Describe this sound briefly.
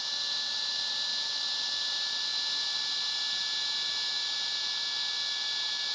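Compact router used as a CNC spindle, running with a steady high whine while its bit cuts a groove in a thin wooden board.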